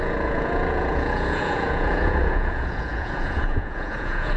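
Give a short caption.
Go-kart engine heard on board, its note climbing as it accelerates along the straights and dropping away into the corners, over and over, over a steady hiss and rumble.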